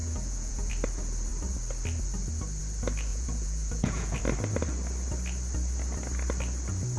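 Fireworks going off at a distance: scattered bangs and crackles, one sharp, loud report a little past halfway, over steady chirping of crickets.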